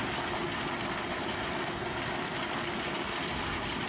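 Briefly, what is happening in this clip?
Compressed-air dislodger hose blasting inside dust-filled ductwork: a loud, steady rush of air with a dense crackle of dust and debris being driven loose.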